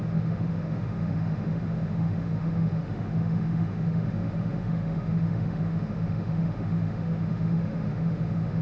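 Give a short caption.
Tractor engine running steadily, heard from inside the cab as a constant low drone.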